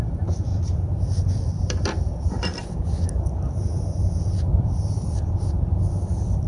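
Oil-paint brush scratching over canvas in short, irregular strokes, over a steady low rumble.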